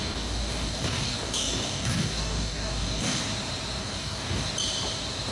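A volleyball hitting with a few sharp thuds during passing drills, with two short squeaks of sneakers on the sport-court floor, in a large echoing gym over a steady background hum.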